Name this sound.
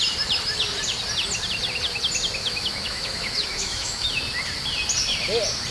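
birds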